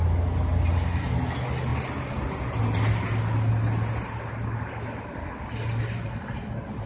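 A road vehicle's engine running with a low, steady hum that shifts up a little in pitch about two and a half seconds in, over a wash of traffic noise.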